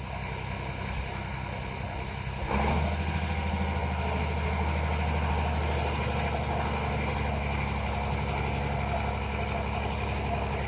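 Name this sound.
truck engine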